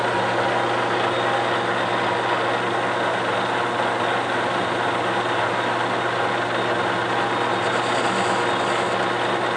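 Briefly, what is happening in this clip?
Metal lathe running steadily with the chuck spinning, while the inside edge of a machined coupler is chamfered.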